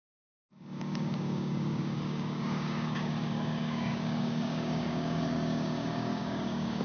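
A small engine running steadily, cutting in after a brief silence about a second in.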